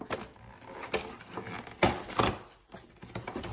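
Toy packaging being handled and pushed aside on a desk: irregular knocks, clicks and rustles of cardboard and plastic, with a few sharper knocks a little past halfway.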